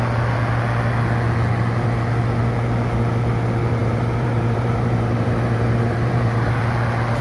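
Maspion MV-300 NEX wall-mounted exhaust fan running steadily in intake mode: a constant low motor hum under an even rush of air.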